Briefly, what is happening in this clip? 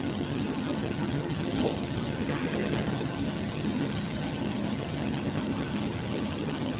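Motor-driven flour mill machinery running with a steady, even din and a low hum.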